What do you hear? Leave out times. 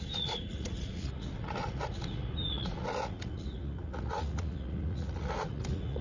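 Steel fork pricking pieces of raw ash gourd (petha) on a bamboo cutting board.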